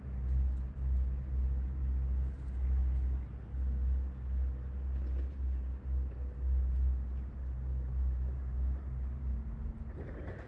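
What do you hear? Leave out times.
Wind buffeting the phone's microphone.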